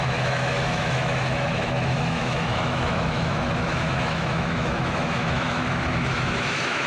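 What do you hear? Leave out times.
ATR 42-600 twin turboprop, its Pratt & Whitney PW127 engines and propellers running steadily at taxi power as it taxis and turns on the runway: a continuous propeller hum with an engine whine.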